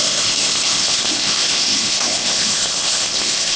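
Fenugreek seeds and leaves sizzling in hot oil in a steel kadhai for a tadka, stirred with a metal spatula: a steady high hiss with scattered small ticks and scrapes.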